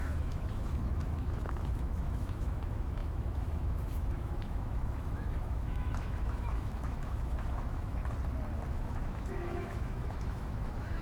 Hacienda del Campestre, Hacienda del Campestre, León, Gto., Mexico - Parque de Los Cárcamos, caminando despacio desde el lago a la puerta de Adolfo López Mateos.
Parque de Los Cárcamos, walking slowly from the lake to Adolfo López Mateos’ door.
I made this recording on october 2nd, 2021, at 1:46 p.m.
I used a Tascam DR-05X with its built-in microphones and a Tascam WS-11 windshield.
Original Recording:
Type: Stereo
Esta grabación la hice el 2 de octubre de 2021 a las 13:46 horas.
2 October 2021, 13:46